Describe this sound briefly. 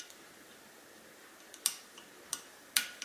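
Small, scattered metal clicks and taps of an Allen key working the screws of a rifle scope's ring caps.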